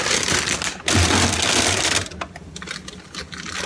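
Rustling and clattering of grocery packaging being handled, in two bursts over the first two seconds, then quieter scuffling.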